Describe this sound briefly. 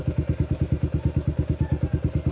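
Yamaha Sniper 135's single-cylinder four-stroke engine idling with steady, even exhaust pulses.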